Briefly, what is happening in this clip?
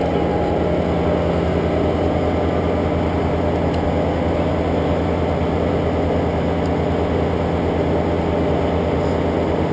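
Dodge Ram's 5.9-litre Cummins turbo-diesel running steadily on a chassis dyno, a constant drone.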